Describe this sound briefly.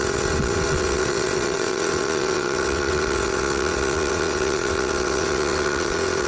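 Small piston air compressor running steadily with a constant hum, feeding a paint spray gun.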